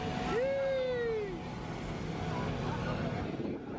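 A person's drawn-out call, about a second long near the start, rising and then falling in pitch, over a steady low rumble of vehicle engines.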